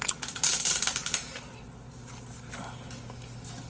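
Chopsticks clicking and picking through pork trotter meat in a plastic takeout tray, with crisp rustling. A quick run of sharp clicks comes in the first second or so, then it goes quiet.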